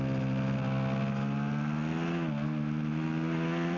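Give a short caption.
Aprilia SXV 450 V-twin supermoto engine heard onboard at speed on a track, its pitch repeatedly climbing through the revs and dropping away with gear changes and braking into corners, with several sharp dips and quick rises.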